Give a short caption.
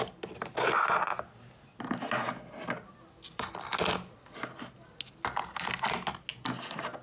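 Small glass jars of diamond-painting drills being handled and stored in a plastic drawer cabinet.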